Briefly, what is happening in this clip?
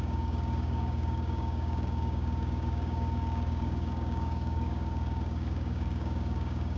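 Hotpoint NSWR843C front-loading washing machine spinning at a constant speed: a steady low hum with a steady whine above it.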